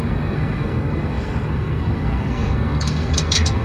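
Steady low rumble of distant traffic, with a few faint short clicks about three seconds in.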